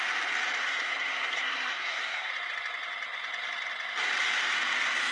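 A Volkswagen Beetle convertible's engine running as the car drives, heard thin and muffled through a TV speaker with almost no low end. The sound is steady and steps louder near the end.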